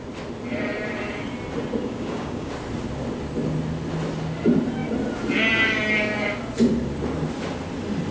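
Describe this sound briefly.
Soundtrack of a short art film played back in a room.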